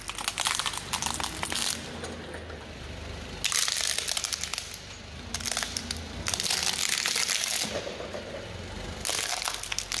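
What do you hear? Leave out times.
A forklift's tyre rolls over small plastic objects and crushes them: several bursts of cracking and crunching, over the low steady drone of the forklift.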